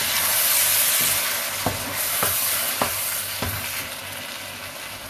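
Butternut squash curry sizzling in a wok as a wooden spatula stirs it, with four light knocks of the spatula against the pan in the middle. The sizzle is loudest at first and fades toward the end.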